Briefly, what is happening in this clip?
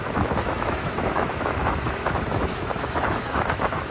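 A moving bus heard from a seat at an open window: the engine running and road noise under steady wind buffeting the microphone.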